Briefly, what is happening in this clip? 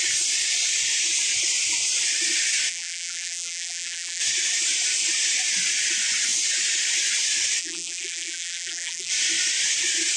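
Gravity-feed air spray gun hissing as it sprays paint. A few short blasts come first.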